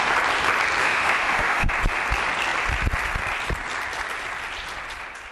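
Audience applauding, a dense even clapping that tapers off over the last few seconds and then cuts off abruptly.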